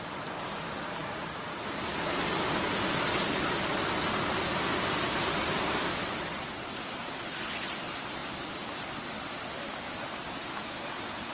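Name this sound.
waterfall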